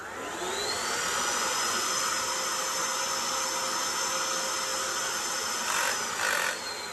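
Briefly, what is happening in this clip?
Electrolux Well Q6 cordless stick vacuum switched on for a test run after its jammed turbo nozzle was cleaned.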